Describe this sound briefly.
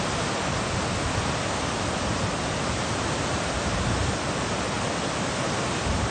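A river in flood rushing through turbulent whitewater just below a weir: a steady, even rush of water.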